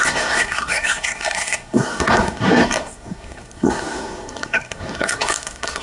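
Knife and hands cutting the cuttlebone out of a large cuttlefish on a plastic chopping board: irregular scraping, rubbing and small knocks.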